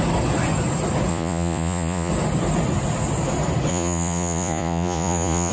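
Steady rumble of electric trains in motion beside a platform: a JR E531-series commuter train pulling out and an N700-series Shinkansen running past. A faint whine joins near the end.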